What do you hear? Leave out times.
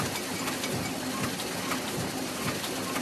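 Book press machine running: a steady, dense mechanical clatter of small irregular clicks over a continuous low hum.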